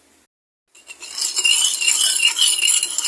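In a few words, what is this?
spoon and plate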